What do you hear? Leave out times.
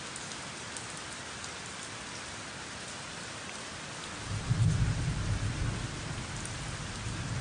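Steady rain with scattered drops, and two low rolls of thunder.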